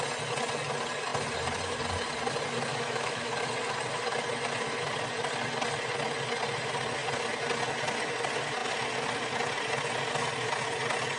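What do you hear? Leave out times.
Metal-cutting band saw running, its blade cutting through 11-gauge steel plate.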